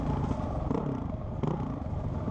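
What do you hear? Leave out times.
Dirt bike engine running hard on a rough trail, heard from on the bike, its revs rising and falling again and again as the throttle is opened and closed.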